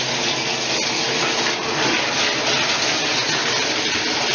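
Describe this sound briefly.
Bathtub tap running, water pouring steadily into the tub.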